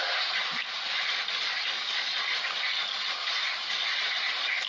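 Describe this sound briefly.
Steady rain: an even hiss with faint scattered patter.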